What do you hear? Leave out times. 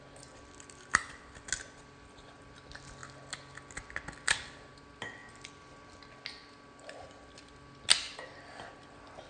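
Close-miked wet squelches and sticky clicks of fingers pulling apart curry-soaked goat head meat, with chewing.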